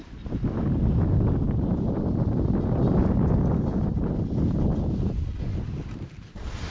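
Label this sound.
wind noise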